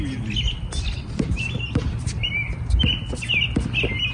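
A basketball bouncing on a hard outdoor court: four sharp bounces spaced half a second to a second apart, as a player dribbles. Birds chirp throughout.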